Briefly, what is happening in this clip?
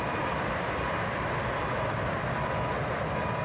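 Four D-18T turbofans of an Antonov An-124 at takeoff power, a steady jet rumble that slowly fades as the freighter climbs away.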